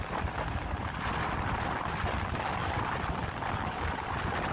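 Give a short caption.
Steady wind rush and road and engine noise from riding along a busy road.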